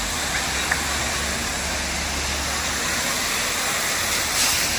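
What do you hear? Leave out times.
Wet-street ambience.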